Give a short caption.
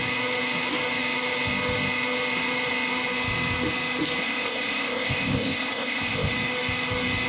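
Hydraulic press running with a steady, high motor-and-pump whine as its guillotine blade is forced down through a D-size battery, with a few sharp cracks from the battery casing giving way.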